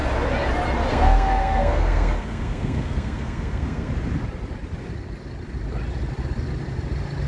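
Street noise among a crowd and standing vehicles, with two short held tones and a heavy low rumble. It cuts off abruptly about two seconds in, leaving quieter, low street background noise.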